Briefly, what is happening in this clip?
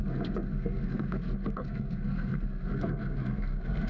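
Water sloshing and splashing in and against a swamped Optimist dinghy in choppy water, with wind buffeting the camera's microphone, heard through a waterproof camera housing. Many small irregular knocks of water and hull run through a steady low rush.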